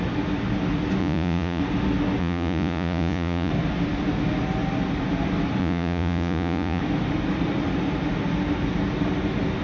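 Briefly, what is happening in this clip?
JR commuter train running and gathering speed, heard from inside the carriage: a steady rumble with a faint whine that rises in pitch.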